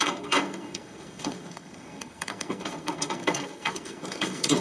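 Small irregular clicks, taps and scrapes of a sheet-metal cover plate and its screws being fitted to the heater's wiring compartment, with one sharper metallic click about half a second in.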